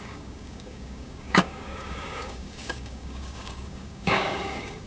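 A glass jar and an upturned bottle knocking and grinding together as they are fitted and twisted into one: a sharp click about one and a half seconds in, a light tick near three seconds, and a short scraping knock a little past four seconds that fades out.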